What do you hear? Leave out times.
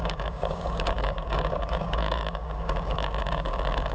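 Steady rush of wind and tyre noise picked up by an action camera on a road bike riding at race speed in a pack, with a heavy low rumble of wind buffeting the microphone.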